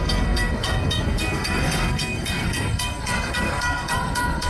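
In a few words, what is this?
crossing bell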